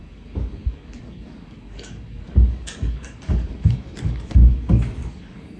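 Kitchen handling noises: a run of soft low thumps and light clicks from about two and a half seconds in to about five seconds, as utensils, containers or ingredients are moved and set down.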